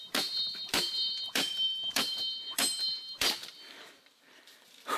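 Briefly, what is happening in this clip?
Machete chopping a wooden pole.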